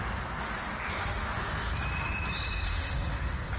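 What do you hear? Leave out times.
Volleyball rally.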